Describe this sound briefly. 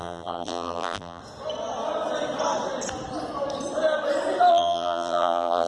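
A basketball bouncing a few times on a hardwood gym floor, amid the echoing chatter of players and spectators in a large gymnasium.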